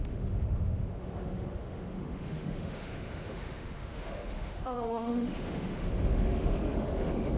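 Wind buffeting the microphone over water moving against the rocks, louder in the second half. A short wavering pitched call is heard about five seconds in.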